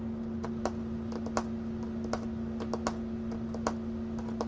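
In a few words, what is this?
computer keyboard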